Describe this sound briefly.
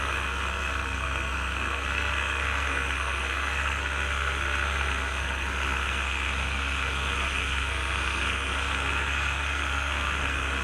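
Paramotor engine and propeller running steadily in flight, its pitch wavering slightly.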